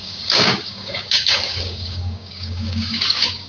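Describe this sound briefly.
Bubble wrap and packing tape being pulled and torn away by hand.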